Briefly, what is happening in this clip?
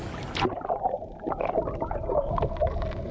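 Muffled underwater ambience: a steady low hum with many scattered clicks and crackles.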